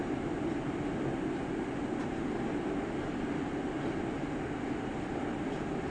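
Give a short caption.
Steady running noise inside a refurbished Nagoya Municipal Subway 2000-series car with IGBT VVVF inverter, as the train runs through the tunnel: wheels on rail and the car's rumble, holding an even level with no braking or stop.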